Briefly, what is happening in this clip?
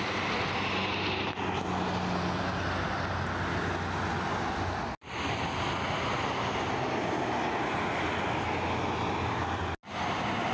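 Buses and other traffic passing at speed on a highway: steady engine and tyre noise with a low engine hum. Four brief dropouts break it where clips are joined.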